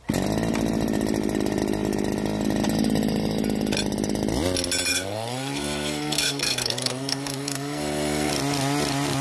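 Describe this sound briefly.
The small two-stroke petrol engine of a handheld power trenching shovel (gas jackhammer) is running under throttle. It starts loud and rough.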